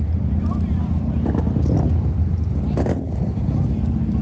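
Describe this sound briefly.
Motorcycle engines running with a steady low rumble and voices around them.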